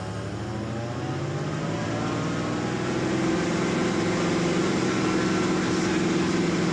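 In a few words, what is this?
aircraft engine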